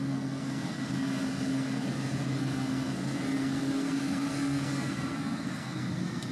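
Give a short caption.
Self-propelled forage harvester working in standing maize.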